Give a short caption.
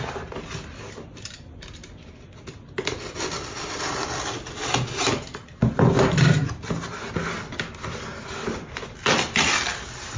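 Corrugated cardboard box being opened by hand: flaps creasing and scraping, cardboard rustling and sliding, with scattered sharp knocks and clicks.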